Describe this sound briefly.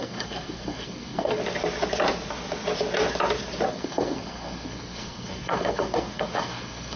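Irregular clicks, taps and light knocks of the bottom cover plate of a Singer 503A sewing machine being worked loose and lifted off the machine's underside by hand.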